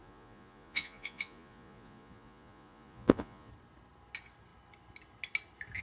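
A metal fork clinking against the inside of a glass jar of pickled jalapeño slices: scattered light clinks and taps, with one sharp knock about midway and a quick run of clinks near the end.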